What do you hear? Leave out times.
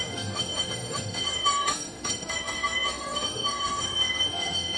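San Francisco cable car's roof bell rung rapidly and without pause as a rhythmic performance. The many strikes blend into steady, loud ringing.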